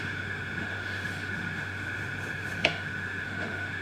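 A knife blade clicking once, sharply, against a plastic cutting board about three seconds in while tomatoes are trimmed, with a few fainter knocks; a steady hum runs underneath.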